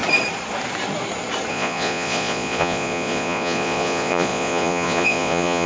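2 ft narrow-gauge Bagnall steam locomotive moving off slowly with its passenger carriages, giving a steady steam hiss, with a few irregular clicks of the carriage wheels over the rail joints.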